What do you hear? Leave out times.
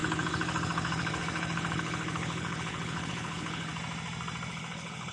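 Two-wheel walking tractor's single-cylinder diesel engine chugging steadily under load while plowing a flooded rice paddy, with an even, rapid firing beat.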